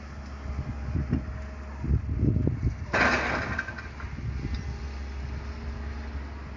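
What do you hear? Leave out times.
A Komatsu hydraulic excavator and a tipper truck run with a steady low rumble and irregular low thuds.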